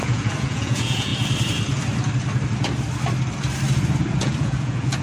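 Steady low engine hum of street traffic, with a few short light clicks and rustles as a plastic bag is handled.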